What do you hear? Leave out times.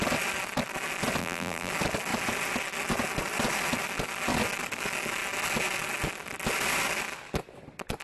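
Fireworks set off at close range.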